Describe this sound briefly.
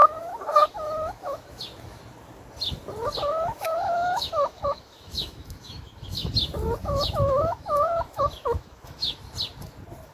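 Brown hens complaining.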